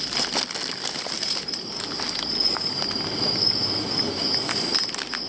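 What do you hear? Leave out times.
Plastic bags of water crinkling and rustling as they are handled among a plastic box liner, with scattered small crackles and clicks, over a steady high-pitched whine.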